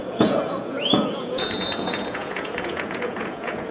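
Live pitch-side sound of a football match: players shouting and calling, a referee's whistle blown for about a second in the middle, and a few sharp knocks of the ball being kicked.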